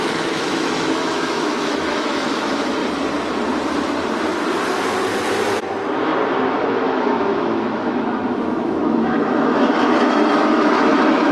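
A full grid of superbike racing motorcycles at a race start: many engines revving hard together as the pack launches off the line and accelerates away. The mass of engine noise changes abruptly about five and a half seconds in and grows louder toward the end.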